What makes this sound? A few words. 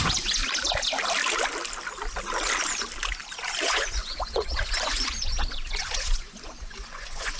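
water lapping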